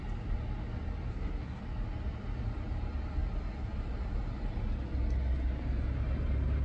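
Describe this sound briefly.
Jeep driving slowly over loose volcanic cinder, heard from inside the cabin.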